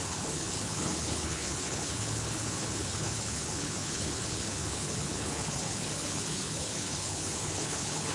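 Steady sizzling hiss of yam slices pan-frying in oil on an iron tawa.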